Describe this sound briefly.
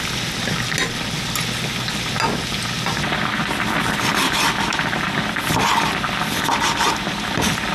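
A steady hiss of whole-wheat pasta boiling in a pot on the stove, under scattered clicks and taps of a wooden spatula and utensils on cookware and a wooden cutting board.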